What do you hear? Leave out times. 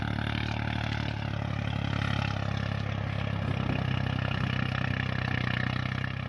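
Farm tractor's engine running steadily under load, heard from inside its cab while it pulls a plough.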